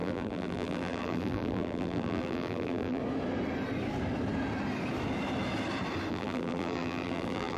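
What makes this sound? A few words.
freight train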